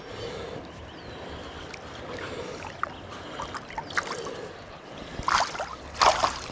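Water lapping quietly against a kayak. Near the end a trout thrashes in a landing net held in the water, splashing loudly twice.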